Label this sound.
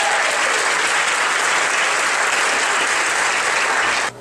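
audience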